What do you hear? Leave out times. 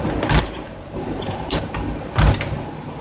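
Toshiba Satellite A665 laptop keyboard being pressed down into its bay: about half a dozen sharp plastic clicks at irregular intervals as the keys and keyboard edge are pushed home.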